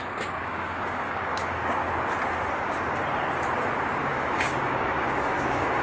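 Steady outdoor background noise with a faint low hum, and a few light clicks and taps scattered through it.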